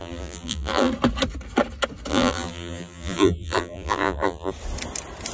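Irregular metallic clicks of a socket ratchet and extension on a tight 12 mm bolt of the gear selector unit, a dozen or so sharp ticks at uneven spacing.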